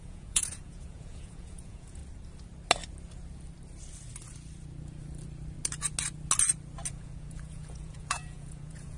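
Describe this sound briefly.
Metal spoon clinking and scraping against a ceramic bowl as cooked rice is stirred with saffron water.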